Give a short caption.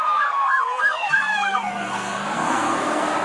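Police car sirens: a slow wail rising and falling.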